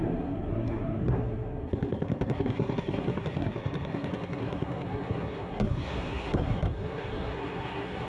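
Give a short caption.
Battlefield gunfire and explosions.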